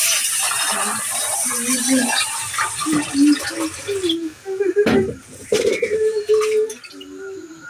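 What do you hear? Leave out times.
Water poured from a steel jug into a stainless steel bowl of rice for rinsing.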